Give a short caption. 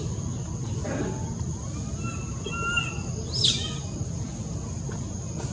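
Outdoor background sound.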